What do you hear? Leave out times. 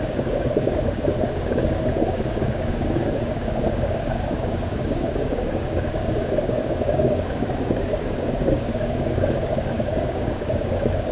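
Steady, muffled low rumble of water, recorded underwater in a garden koi pond, with a faint constant hum beneath it.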